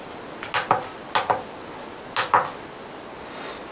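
Keypad buttons of a JINHAN JDS2023 handheld oscilloscope clicking under a finger: three quick pairs of clicks about a second apart, as the signal generator's frequency is stepped to 1 MHz.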